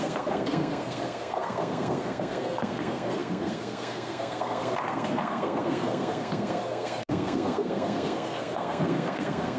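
Bowling alley din: balls rolling and rumbling down the lanes and pins clattering on many lanes at once, a loud continuous rumble dotted with knocks. It cuts out for an instant about six and a half seconds in.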